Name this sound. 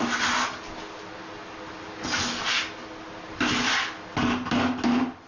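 trowel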